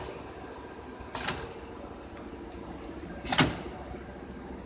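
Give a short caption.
Automatic collar-type cup filler pouch packing machine running.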